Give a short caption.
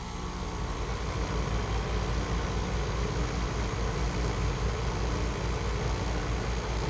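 Heat pump outdoor unit starting up in heat mode after its defrost board's five-minute delay.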